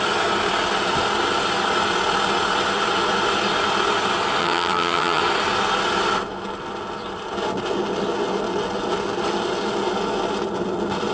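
Optimus 8R pressure stove burner roaring steadily like a helicopter; about six seconds in, the roar drops suddenly to a quieter, steadier hiss.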